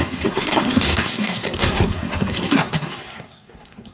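Clear plastic packaging crinkling and rustling as it is handled, with a scatter of sharp clicks, for about three seconds before it stops.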